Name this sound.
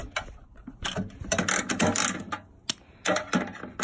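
ratchet wrench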